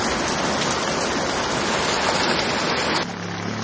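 Water of a shallow rocky stream running with a steady rush, cutting off suddenly about three seconds in.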